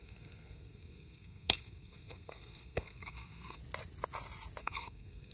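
Clay and wooden kitchenware knocking: one sharp tap about one and a half seconds in, another about a second later, then light taps and soft scraping as ground turmeric is tipped from a small clay cup into oil in a clay pot and stirred with a wooden spoon.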